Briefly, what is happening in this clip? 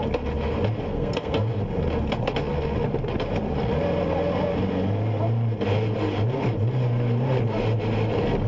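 Off-road rally buggy's engine heard from inside the cockpit.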